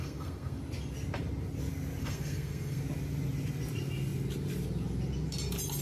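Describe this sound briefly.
A few light metallic clinks of a hand tool on the motorcycle's bolts and nuts, over a steady low hum.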